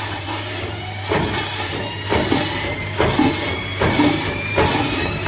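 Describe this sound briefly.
Nidec washing-machine universal motor spinning up as its voltage is raised on a Variac.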